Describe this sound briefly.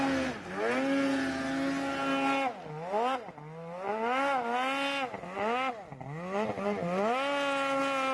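Polaris RMK Khaos two-stroke snowmobile engine revved up and dropping back again and again, about a dozen throttle blips, as the sled is worked through deep powder.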